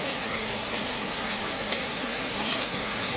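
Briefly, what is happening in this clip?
Slow, steady rain falling on tree leaves: an even hiss with scattered drops ticking, and a faint steady hum underneath.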